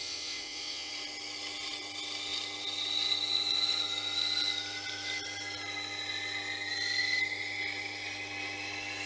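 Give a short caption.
Wet grinder running with a knife blade held in a jig against its 400-grit wheel: a steady motor hum under the hiss and whine of steel being ground on the wet wheel.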